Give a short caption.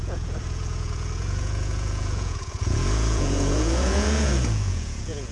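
BMW adventure motorcycle engine revved up and down over and over as the bike churns through deep mud, the rider working the throttle to pull it free of being bogged.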